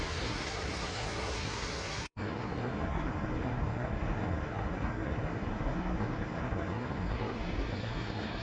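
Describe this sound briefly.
A large waterfall in full flow, white water pouring over rock ledges, makes a loud, steady rushing noise.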